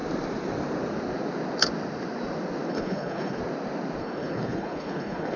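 Steady rush of flowing river water, with one short click about two seconds in.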